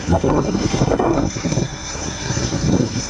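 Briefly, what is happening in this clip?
Police helicopter flying a display pass, its rotor and turbine making a loud rushing drone that swells and fades unevenly.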